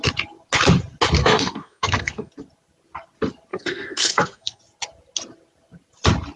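Irregular clicks, taps and rustles of trading cards being handled and fitted into hard plastic card cases. Near the end a loud, continuous rubbing noise sets in as the camera itself is picked up and handled.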